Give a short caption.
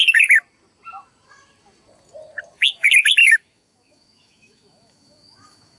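Red-whiskered bulbul singing.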